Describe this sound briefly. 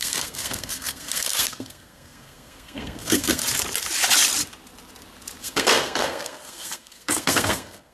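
Cardboard packaging and gear being handled close to the microphone.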